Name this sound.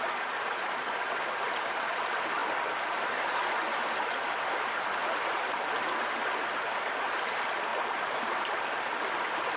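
stream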